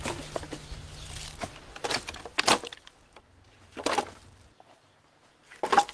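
Split firewood logs tossed onto a woodpile, landing with sharp wooden knocks and clatters at irregular intervals, loudest about two and a half seconds in and again about five and a half seconds in.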